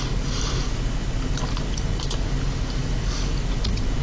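About half a dozen short, sharp clicks of a computer mouse, scattered irregularly and including a quick pair near the end, over a low steady hum.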